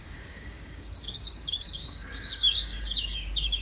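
A songbird singing a run of high, rapidly warbling phrases, starting about a second in, with a low steady hum underneath.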